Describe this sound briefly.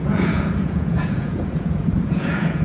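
A man breathing hard from exertion.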